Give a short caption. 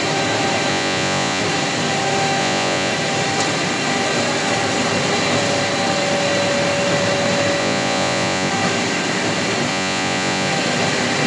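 ZV 62 Ultra twin-screw extruder running steadily: a loud, even machine noise with several steady whining tones held throughout.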